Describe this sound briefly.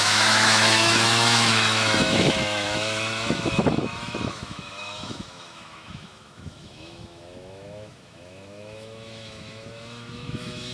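Suzuki LT80 quad's small two-stroke single-cylinder engine revving up and easing off again and again as the ATV is ridden hard in turns.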